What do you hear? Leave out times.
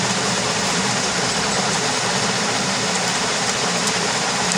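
Steady background hum and hiss, even throughout, with a few faint ticks.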